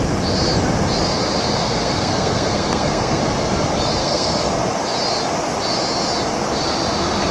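Steady rumble of city traffic and trains. Over it, a high-pitched buzzing call in short pulses, about two a second, comes in two runs, each ending in a steadier stretch.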